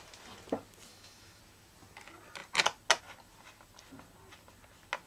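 A handful of light, sharp clicks and taps from a small screwdriver and screws being handled against a laptop's plastic underside, the loudest pair about two and a half seconds in.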